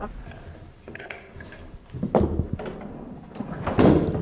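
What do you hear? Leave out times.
A few soft knocks and handling sounds of small objects being picked up and moved on a wooden coffee table, spaced out.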